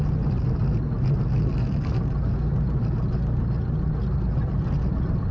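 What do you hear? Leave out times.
Light aircraft's engine running steadily at low power, heard loud from inside the closed cockpit canopy.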